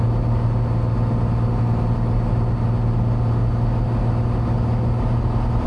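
Cessna 182's piston engine and propeller droning steadily in flight, heard from inside the cockpit as an even low hum.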